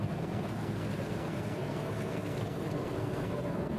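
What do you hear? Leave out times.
Steady rushing noise of gas stove burners running under large cooking pots.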